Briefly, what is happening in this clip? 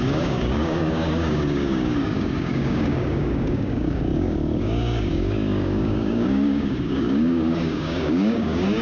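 Husqvarna FC 250 dirt bike's four-stroke single-cylinder engine, revving up and falling back over and over as it is ridden around a tight dirt track.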